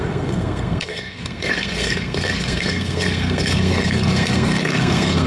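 Metal ladle stirring peanuts as they dry-roast in a clay pot: the peanuts rattle and the ladle scrapes and clicks against the pot several times a second, after one sharp knock about a second in.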